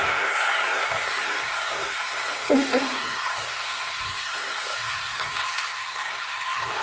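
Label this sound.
frying oil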